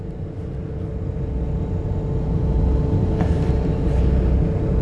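A boat's engine running steadily: a low rumble with a steady hum, gradually getting louder.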